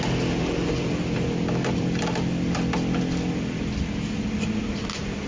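Screwdriver unscrewing the heatsink screws from a home theatre amplifier board: scattered small metallic clicks and ticks, a sharper one a little after four and a half seconds in, over a steady low hum.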